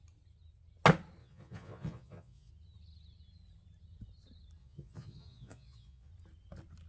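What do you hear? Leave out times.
An axe splitting firewood on a stump.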